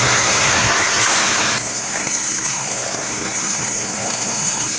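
Steady hiss of rain falling, with the small ticks of scattered drops; it drops abruptly to a softer patter about two seconds in.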